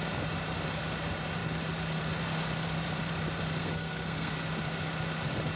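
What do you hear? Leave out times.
A vehicle's engine running at a steady cruising speed: a constant low hum over a rushing haze of wind and road noise.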